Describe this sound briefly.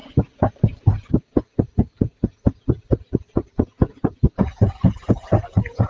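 A few scrapes of a hoe in loose soil.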